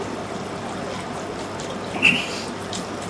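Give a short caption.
Lemon half being twisted and pressed on a glass reamer juicer.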